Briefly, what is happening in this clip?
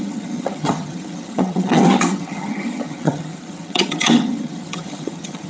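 Irregular metal clicks and clinks of hand work on a small outboard motor's flywheel hub: the lock washer and lock nut being fitted and a ratchet wrench set on the nut.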